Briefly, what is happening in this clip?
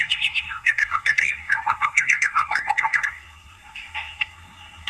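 White-rumped shama (murai batu) singing in long runs of very fast repeated notes, the rapid-fire 'tembakan' phrases.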